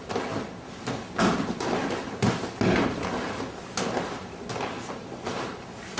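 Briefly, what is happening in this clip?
Hands slapping and knocking against a freestanding padded punching bag and its padded training arm during fast strike-and-parry drills: an irregular run of slaps and thuds.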